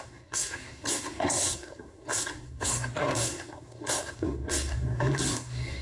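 Self-tapping screw being driven by hand screwdriver into the new plastic housing of a HiKOKI C3606DA cordless circular saw, giving a short creak or click with each twist, about two a second. The screw is cutting its own thread in the unthreaded new housing, so it takes a lot of force.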